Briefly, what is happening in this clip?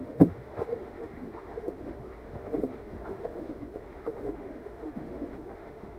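Sea kayak being paddled.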